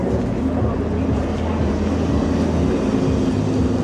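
Electric trolley bus close by, a steady hum over a low drone, with street noise and passing voices.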